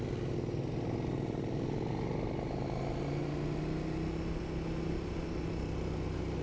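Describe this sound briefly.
Motorcycle engine heard from the rider's seat while riding, its pitch repeatedly rising and falling as the bike accelerates and eases off, over a steady low rush of wind and road noise.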